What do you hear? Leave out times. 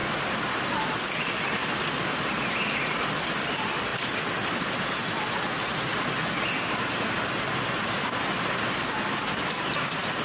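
Woodland ambience: a steady high-pitched insect drone, with faint scattered bird chirps and a few small ticks and rustles.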